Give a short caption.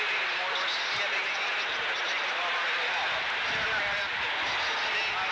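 Two jet fighters taking off together, a loud, steady roar of jet engines that goes on as they climb away.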